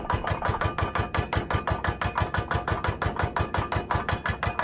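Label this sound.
hammer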